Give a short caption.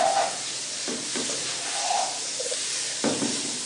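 Omelette sizzling in a frying pan, with a plastic spatula scraping and prodding under it a few times.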